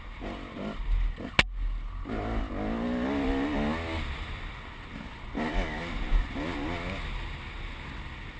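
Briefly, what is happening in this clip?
KTM 300 enduro motorcycle engine heard from the rider's helmet, its pitch rising and falling with the throttle on a dirt trail.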